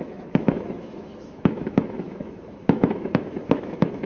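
Aerial firework shells bursting over the bay: nine or ten sharp bangs at irregular intervals, each fading away over a moment.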